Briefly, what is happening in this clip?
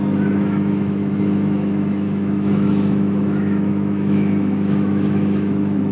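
Kenstar KJ20CBG microwave oven running on its microwave setting, a steady hum from the magnetron and fan with the turntable turning, while peanuts roast inside. A few short sharp clicks sound over the hum.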